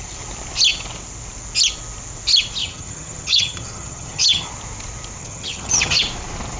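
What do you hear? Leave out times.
Small songbirds chirping off camera.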